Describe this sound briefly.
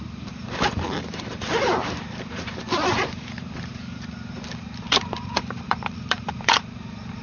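Small clicks, taps and rustles of camp cooking gear being handled: a Jetboil pot and lid, and a foil-sealed food tray whose foil lid crinkles as it is peeled back.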